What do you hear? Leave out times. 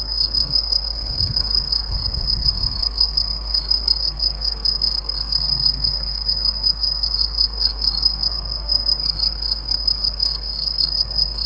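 A cricket chirping continuously, a high, clear tone repeated in a fast, even series of pulses.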